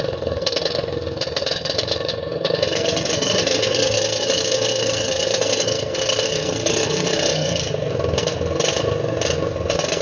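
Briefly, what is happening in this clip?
Motorcycle engine running and revving through an exhaust silencer fitted with a drink can on a rod, a homemade hack to make it sound like a KTM Duke.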